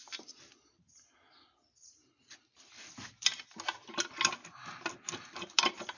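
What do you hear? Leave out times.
Cast aluminium intake manifold of a 1.9 MultiJet 16v diesel being worked loose and lifted out of the engine bay: irregular metallic knocks, clinks and scrapes against the surrounding parts, with a few short rings.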